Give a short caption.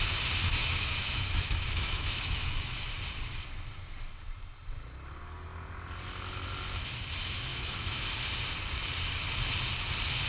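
Wind rushing over the microphone of a camera on a moving Yamaha NMAX scooter.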